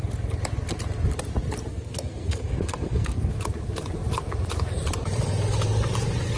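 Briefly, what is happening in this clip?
Hooves of several ridden horses clip-clopping at a walk, in an irregular run of overlapping strikes, over a steady low rumble.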